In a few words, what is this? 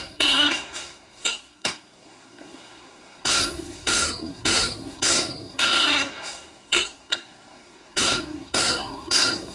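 forging hammer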